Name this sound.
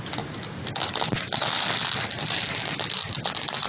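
dry leaves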